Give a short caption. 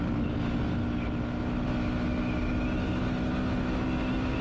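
Bajaj Pulsar NS160's single-cylinder four-stroke engine running under way at road speed, about 70–90 km/h. Its note holds steady for stretches and shifts in pitch a few times as the throttle and gears change.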